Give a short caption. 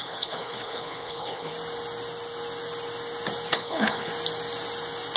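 Metal grill tongs clicking and scraping against the grate of a charcoal kettle grill as pork steaks are moved, a dozen or so scattered sharp clicks over a steady hum.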